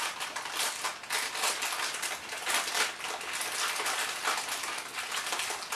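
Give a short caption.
A black foil blind bag holding a mystery mini figure, crinkling and crackling on and off as it is squeezed and worked in the hands.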